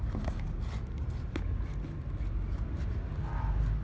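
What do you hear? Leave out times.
A metal fork stirring clear glue-and-borax slime in a plastic tub, with irregular clicks and short scrapes of the fork against the plastic as the slime thickens.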